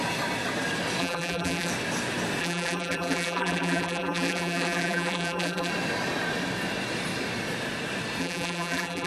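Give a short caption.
Empty CSX coal hopper cars rolling past: a steady rumble and clatter of steel wheels on rail, with thin, steady squealing tones from the wheels.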